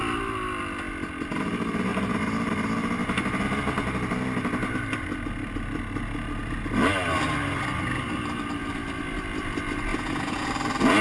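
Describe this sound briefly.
Dirt bike engine heard from a camera on the bike. It revs up and falls away again and again while riding a trail.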